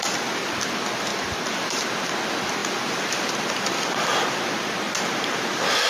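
Computer keyboard keystrokes, sparse and faint, as text is typed, over a low steady hiss. A short soft rush of noise comes about six seconds in.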